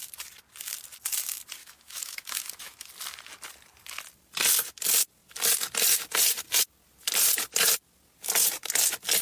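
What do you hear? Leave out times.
Hands squeezing, pressing and working slime, giving dense clusters of crackles, pops and squelches.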